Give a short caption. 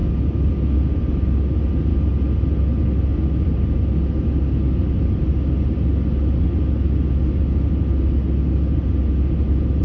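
Steady jet airliner cabin noise during the climb after take-off: a deep, even rumble of the engines and rushing air, with a faint steady high tone above it.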